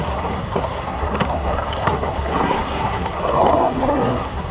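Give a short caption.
Steady wind and water noise around a small fishing boat on a lake.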